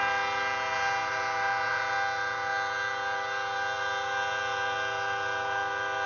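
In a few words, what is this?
train horn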